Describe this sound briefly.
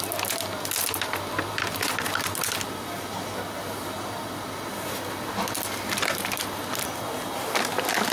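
Crinkling and rustling of thin plastic plant trays being handled in scattered bursts as violas are pulled from their cells and set into compost.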